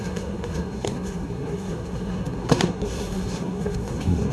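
Baseball cards (2021 Topps Heritage) being handled and flipped through, soft rustles and a few light clicks of card stock, the clearest a little under three seconds in, over a steady low hum.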